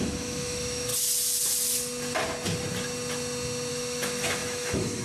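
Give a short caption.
Automatic wood shavings baler with form, fill and seal bagging running.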